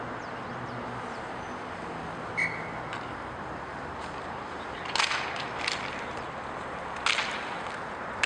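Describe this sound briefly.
Inline roller hockey play on a rink: a steady din of skate wheels rolling and players moving, broken by scattered sharp clacks of sticks and puck.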